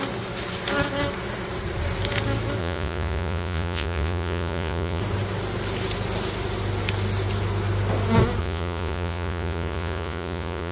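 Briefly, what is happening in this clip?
Honeybees buzzing at a hive entrance: a steady, wavering drone of many foragers flying in and out.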